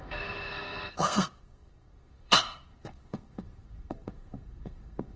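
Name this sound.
door buzzer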